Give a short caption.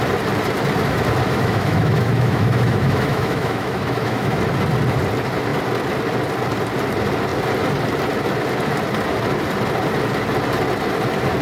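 Heavy rain falling steadily.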